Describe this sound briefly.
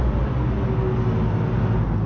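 Longboat's engine running steadily, a deep low hum heard from on board the open boat.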